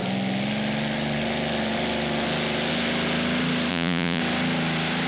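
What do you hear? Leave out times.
Modified pulling tractor's engine running wide open as it drags a weight-transfer sled down the track.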